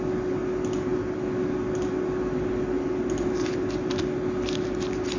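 Computer mouse clicks, single and in quick pairs, scattered mostly through the second half, over a steady hum and hiss.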